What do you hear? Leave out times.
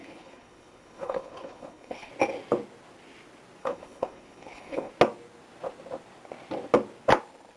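Heavy tin snips cutting a narrow strip of 16-gauge German silver (nickel silver) sheet in short bites: an irregular series of sharp metallic snips and crunches as the blades close, with brief pauses between them.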